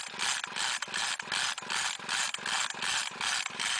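Chainsaw recoil starter pulled in quick, short, repeated strokes, about three a second, each giving a raspy ratcheting whirr as the engine spins over with its spark plug out. This cranking clears petrol from a flooded cylinder.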